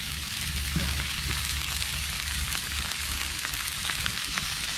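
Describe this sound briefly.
Steak, Brussels sprouts and asparagus sizzling on a hot ribbed grill plate over a campfire.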